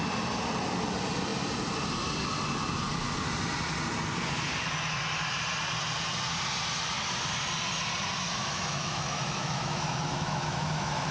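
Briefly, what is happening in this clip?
Jet airliner engines running loud and steady at close range.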